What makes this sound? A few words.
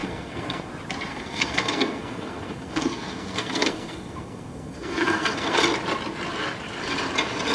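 snow scraping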